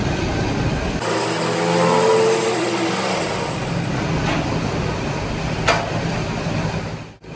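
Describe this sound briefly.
Steady engine hum.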